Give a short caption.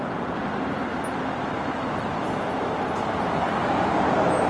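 Road traffic going by, among it a fire rescue truck's engine as the truck pulls away along the street.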